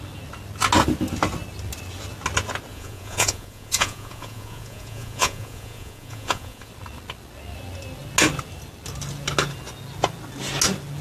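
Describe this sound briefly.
Side cutters snipping and nipping at the hard plastic of a cordless drill battery pack shell: scattered sharp clicks and snaps.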